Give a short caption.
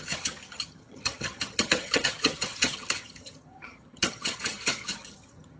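Rubber rain boots kicking and stamping in a shallow puddle on paving stones.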